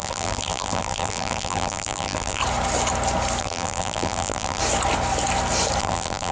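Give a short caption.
A German Shepherd mother licking her newborn puppy clean: soft, wet licking and lapping made of many small irregular clicks, over a faint steady hum.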